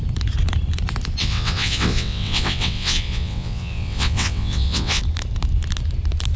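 Wood campfire of split logs and dry twigs crackling, with many irregular sharp snaps and pops over a low steady rumble.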